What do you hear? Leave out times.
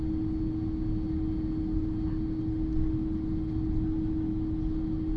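Boeing 767-300ER jet engines at taxi power heard inside the cabin: a steady drone with a constant hum over a low rumble.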